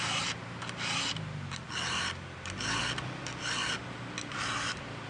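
Round file rasping across the cutters of a 3/8-pitch Oregon full-chisel chainsaw chain on a Stihl 661C bar, sharpening it by hand. There are six hissing push strokes a little under a second apart, and they stop about a second before the end.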